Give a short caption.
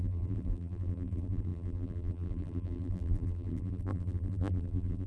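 Steady low road and engine rumble heard inside a moving car's cabin.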